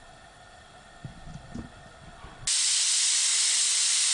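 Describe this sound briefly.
Pressure cooker whistle.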